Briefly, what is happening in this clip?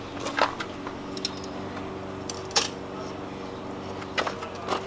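Scattered metallic clinks, knocks and scrapes of a bag awning and its mounting bolts being handled and lined up against the brackets on a van, over a faint steady hum.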